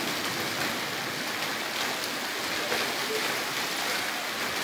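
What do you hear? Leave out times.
Heavy rain falling steadily on streets and pavement, a dense, even hiss.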